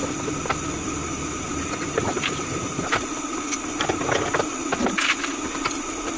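Small metallic clicks and taps as low-profile bolts are fitted and turned with a hex key in a steel mounting plate, with a cluster of louder clicks about five seconds in, over a steady background hum.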